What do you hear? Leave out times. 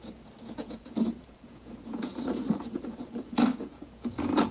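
Handling of a Shark Vertex vacuum's clear plastic dust bin.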